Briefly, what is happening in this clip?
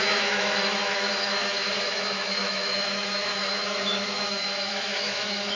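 3DR Solo quadcopter's electric motors and propellers whirring steadily as it hovers and manoeuvres, the pitch wavering slightly and the sound swelling and easing as it moves.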